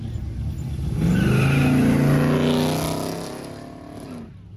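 A car engine revving hard as it accelerates away and passes, swelling to its loudest about one and a half seconds in with the pitch climbing, then fading and cutting off near the end. Before it there is a low rumble of idling engines.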